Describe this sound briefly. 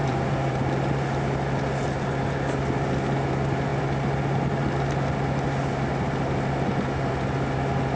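Jeep's engine and tyre noise heard from inside the cab while driving on a snow-packed road: a steady hum over a wash of road noise.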